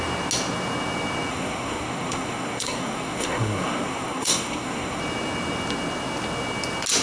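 Small sharp metal clicks of a hook pick and tension wrench working inside an Abus Discus padlock, four separate clicks at irregular intervals, the last two loudest.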